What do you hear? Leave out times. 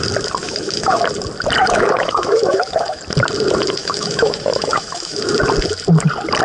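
Water sloshing, gurgling and splashing around a snorkeler's camera held at and just below the sea surface, in irregular surges with short clicks over a steady faint high hiss.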